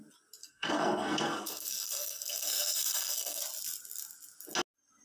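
Steel spatula scraping and sliding across an oiled non-stick frying pan as a fried pitha is worked loose and pushed aside, in an uneven rasp lasting about four seconds. A single sharp tap of metal on the pan comes near the end.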